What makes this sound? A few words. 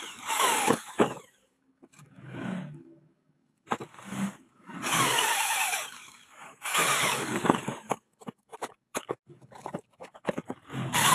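electric drill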